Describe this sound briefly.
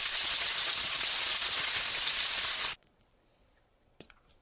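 Heat gun blowing hot air to shrink heat-shrink tubing over a crimped coax connector.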